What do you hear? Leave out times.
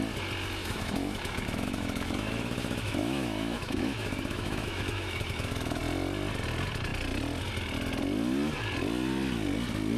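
2024 KTM 300XC two-stroke dirt bike engine, fitted with a 9-ounce clutch weight, being ridden.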